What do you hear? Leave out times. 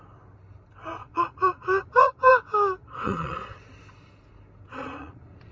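A high-pitched voice making wordless sounds.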